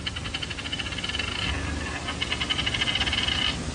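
A rapid chirring trill in two bursts of about a second and a half each, with a short gap between them, over a faint low hum.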